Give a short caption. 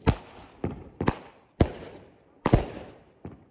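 Small consumer fireworks firing from the ground.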